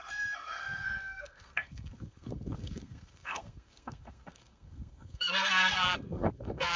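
White domestic goose honking at close range, warning off a person in defence of the ducks it guards. Shorter calls come near the start, then two long, loud, harsh honks in the second half.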